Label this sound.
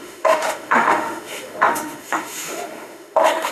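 putty blade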